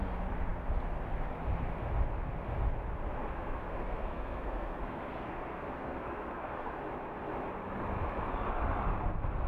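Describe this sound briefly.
Boeing 747-8 freighter on final approach, its four GEnx-2B67 turbofan engines giving a steady jet rumble and rushing hiss.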